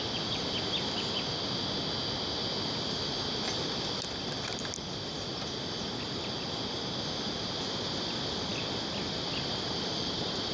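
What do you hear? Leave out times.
Insects droning steadily at a high pitch.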